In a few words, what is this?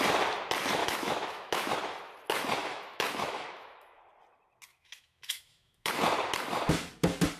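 pistol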